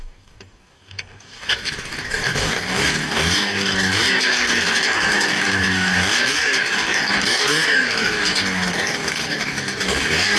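Ski-Doo 583 two-stroke twin snowmobile engine starting a little under two seconds in, then revved up and down in short blips several times. The revving is a test of a carburetor mixture adjustment on the air/fuel screws.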